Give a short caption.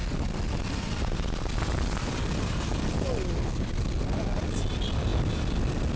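Wind buffeting the microphone of a motor scooter on the move, a loud steady deep rumble, over scooter engine and road traffic noise.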